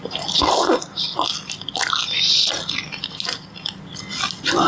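Close-up eating of brown bread with strawberry jam: bites and chewing with crisp crunches and wet mouth clicks, coming irregularly.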